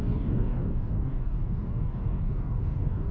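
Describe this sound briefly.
A car driving.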